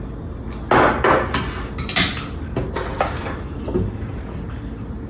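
Knives and forks clinking against plates during a meal: a run of sharp clinks, the loudest about half a second in, then several more over the next three seconds before it settles.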